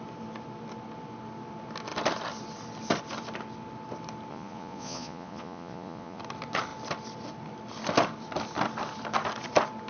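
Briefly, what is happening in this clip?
Action-figure box of cardboard with a clear plastic window being handled.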